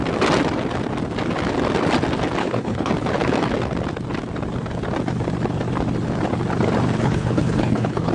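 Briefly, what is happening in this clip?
Motorcycle cruising at highway speed, with wind buffeting the microphone over a steady engine and road drone.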